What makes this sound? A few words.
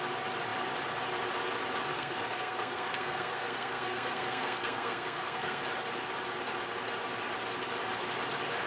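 metal lathe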